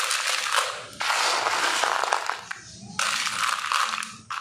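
Handfuls of small pebbles poured by hand into a plastic flower pot onto broken clay-pot pieces, rattling and clattering. Three pours of about a second each, and a short one near the end.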